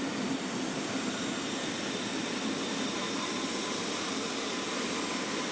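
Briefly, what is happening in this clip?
Rhaetian Railway electric train of red coaches rolling past on a curve, a steady rumble and rush of wheels on the metre-gauge rails.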